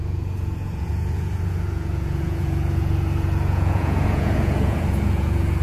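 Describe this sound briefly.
Ferrari 550 Maranello's V12 running at low revs as the car rolls slowly past, a steady low note that grows gradually louder.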